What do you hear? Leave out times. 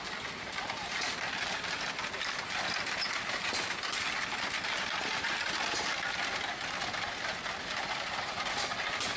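Horse-drawn stagecoach rolling by on gravel: wooden-spoked wheels crunching and a pair of draft horses' hooves clopping, with many sharp clicks over a steady rumble and people's voices behind.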